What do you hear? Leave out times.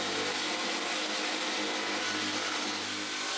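Electric sheet metal shears running and cutting around a single-wall steel stovepipe along a marked line, in two runs.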